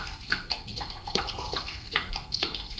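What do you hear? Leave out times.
Boxer dog eating from a stainless-steel bowl.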